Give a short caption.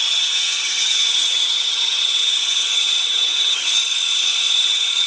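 Brazing torch flame hissing steadily as it heats a copper refrigerant line joint.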